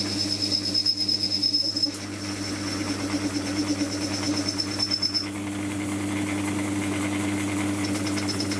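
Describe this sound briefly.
Small metal lathe running with a steady motor hum while the cutting tool is fed into the casing of a car starter solenoid to cut it open.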